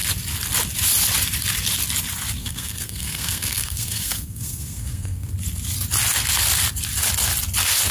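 Dry fallen leaves and twigs rustling and crackling in irregular short bursts as a gloved hand digs a small mushroom out of the leaf litter, over a steady low rumble.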